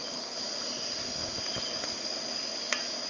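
Insects trilling steadily in the background as a constant high-pitched tone, with one faint click about two and a half seconds in.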